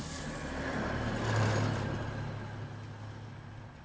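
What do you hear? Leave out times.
Tram passing by.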